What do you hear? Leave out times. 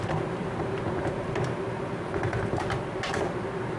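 Scattered small plastic clicks and taps from hand work on an Acer Aspire E5-574 laptop's bottom cover, as the last screws come out and the cover is prised loose from its clips.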